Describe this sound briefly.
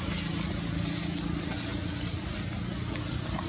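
A low engine hum running steadily.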